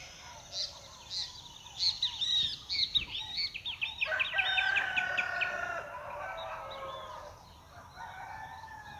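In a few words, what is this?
rooster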